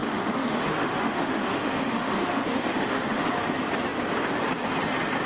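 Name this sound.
freight train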